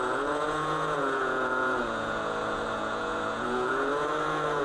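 Electric motor and flex shaft of an RC hydroplane running out of the water on an 8S battery, during a throttle test. The whine climbs in pitch at the start, drops back about two seconds in, climbs again, and winds down near the end.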